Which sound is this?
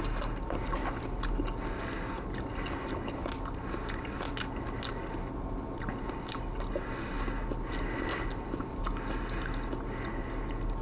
Sound effects > Human sounds and actions
FOODEat-MCU Cantaloupe Nicholas Judy TDC
Eating a cantaloupe.
cantaloupe, eat, foley, human, Phone-recording